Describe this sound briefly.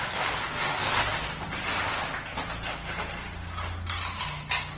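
Thin plastic bag crinkling and rustling as it is handled and opened.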